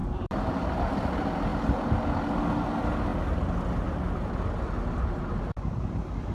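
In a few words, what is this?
bus engine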